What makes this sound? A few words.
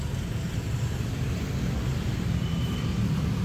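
traffic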